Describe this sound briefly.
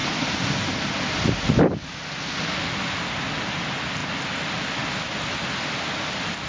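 Heavy rain pouring steadily in a severe thunderstorm.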